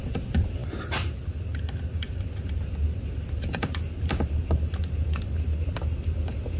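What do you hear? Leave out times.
Irregular small plastic and metal clicks as a nylon zip tie is ratcheted tight with pliers around a CV boot clamp.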